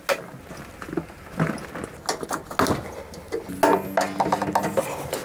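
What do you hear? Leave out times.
Scattered clicks and knocks, a few of them sharp, from hands and parts being handled on a stripped front-loading washing machine's tank and frame.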